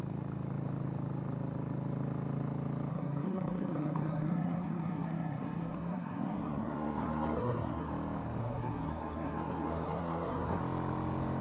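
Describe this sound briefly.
2018 KTM 790 Duke's parallel-twin engine and stock exhaust under way, its pitch rising and falling with the throttle.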